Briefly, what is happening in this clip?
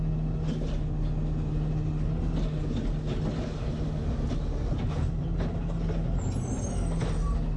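Diesel engine of an automated side-loader garbage truck running steadily, with scattered knocks and clanks.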